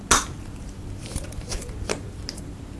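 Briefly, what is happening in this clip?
Makeup containers handled and opened: irregular sharp clicks and taps of plastic and metal caps and tubes, scattered and unevenly spaced.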